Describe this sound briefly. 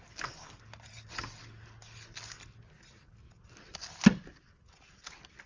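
Flexible fillet knife cutting through a sheepshead's rib bones, a quiet run of scattered crunching clicks and crackles.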